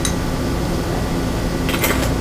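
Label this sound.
measuring spoons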